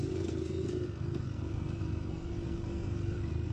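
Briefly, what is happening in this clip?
Trail motorcycle engine running under load off-road, its revs rising and falling as the throttle is worked.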